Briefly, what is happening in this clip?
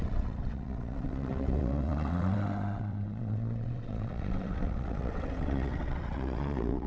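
Porsche Cayman S flat-six engine pulling away.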